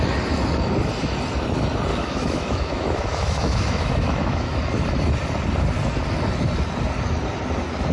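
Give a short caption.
Champion 720VHP motor grader's diesel engine running steadily as the grader drives slowly away.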